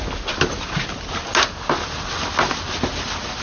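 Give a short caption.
A cat scrabbling about in a pile of clothes: fabric rustling and a handful of scattered sharp taps.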